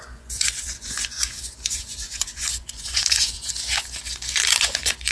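A baseball card pack's wrapper being torn open roughly, with ragged crinkling tears that get louder near the end; the pack is being ripped apart in impatience.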